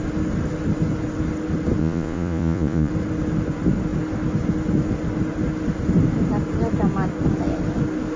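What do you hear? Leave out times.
A steady mechanical kitchen hum, with a nylon spatula stirring broth and noodles in a wok and a few light knocks against the pan.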